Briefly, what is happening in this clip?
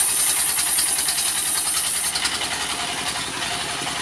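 Stationary diesel engine running steadily, powering a band sawmill, with a high hiss that cuts in and out several times.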